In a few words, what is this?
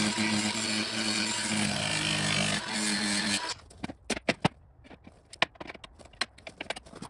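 power tool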